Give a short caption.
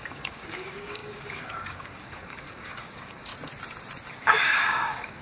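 Wet crackling and rustling as a newborn puppy is cleaned in the whelping basket, its mother licking at it and a hand working at its face.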